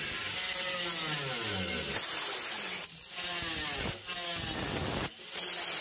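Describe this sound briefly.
Small corded angle grinder with a metal cut-off disc cutting through the van's sheet-metal floor. Its whine slides down in pitch again and again as it is loaded in the cut, with a few short breaks.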